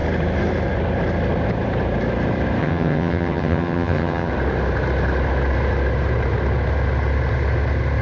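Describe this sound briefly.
BMW R1200GS boxer-twin engine running under way, its pitch rising and falling a few times with the throttle, over steady wind and road noise.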